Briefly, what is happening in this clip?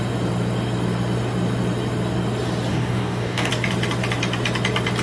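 Metal spatulas tapping and scraping on a frozen steel ice-cream pan as coconut pieces are chopped into the cream base.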